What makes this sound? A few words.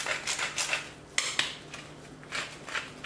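pepper mill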